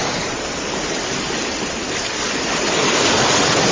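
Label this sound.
sea waves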